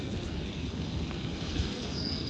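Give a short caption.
Wind buffeting the microphone over the steady rush of a flowing river.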